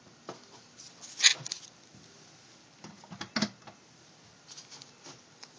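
A handful of short clicks and knocks with light rustling, the loudest a sharp click about one and a half seconds in and a small cluster around three and a half seconds.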